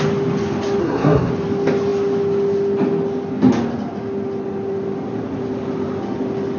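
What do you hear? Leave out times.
Isralift traction elevator car.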